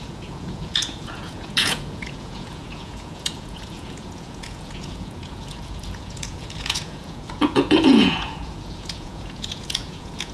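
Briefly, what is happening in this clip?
Shrimp being eaten close to the microphone: chewing and wet mouth sounds with scattered sharp clicks.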